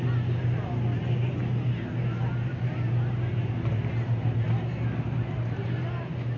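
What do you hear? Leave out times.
A car engine running at a steady idle, a low even hum, with indistinct voices mixed in.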